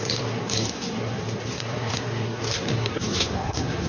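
An orange being peeled by hand, its peel and pith tearing away and the segments being pulled apart in a run of small, soft crackles and ticks.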